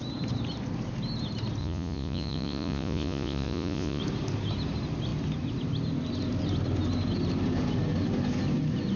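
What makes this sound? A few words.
chick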